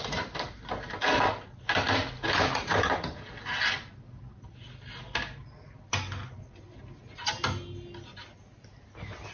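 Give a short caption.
White plastic grille and housing parts of a Xiaomi Mi Smart Standing Fan 2 Lite being handled and fitted together during assembly: an irregular clatter of plastic clicks, knocks and scrapes, coming in clusters with short quiet gaps between them.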